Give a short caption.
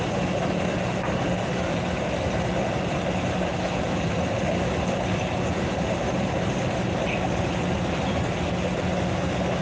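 Steady machine hum with a constant low drone, broken by a few faint clicks.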